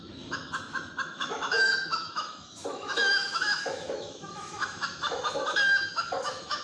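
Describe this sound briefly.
Domestic chickens calling.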